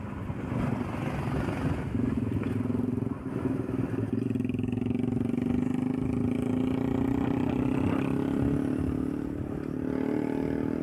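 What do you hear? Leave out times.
Motorcycle engine running on the move, its note rising and falling with the throttle.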